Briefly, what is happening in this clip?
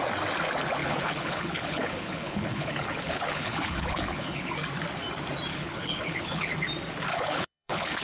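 Shallow rocky stream trickling.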